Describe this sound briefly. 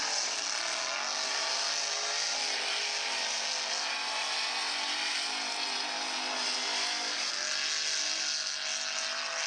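Mud-racing trucks' engines revving hard at high rpm, the engine pitch rising and falling as the trucks power through mud and dirt, over a steady hiss.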